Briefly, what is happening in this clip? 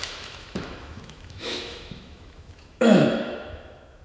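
A man taking a few deep, audible breaths in and out.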